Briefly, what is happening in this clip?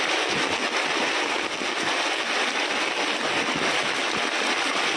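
Heavy rain falling steadily in a dense, even hiss.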